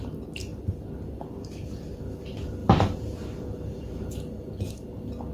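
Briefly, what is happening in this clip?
Salad being tipped from a metal mixing bowl onto a china plate: faint scattered clinks, scrapes and soft knocks of metal on crockery.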